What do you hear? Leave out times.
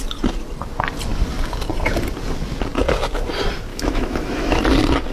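Close-miked biting and chewing of blocks of frozen shaved ice dipped in passion fruit pulp: a dense, irregular run of crisp crunching cracks.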